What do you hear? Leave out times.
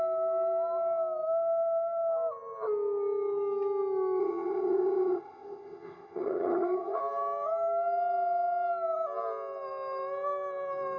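A chorus of gray wolves howling, several long, held howls at different pitches overlapping one another. Now and then a voice breaks off and a new howl slides sharply up into its note.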